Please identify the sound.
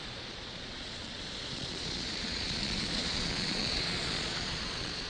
Sound effects > Vehicles
tampere bus13
vehicle, bus, transportation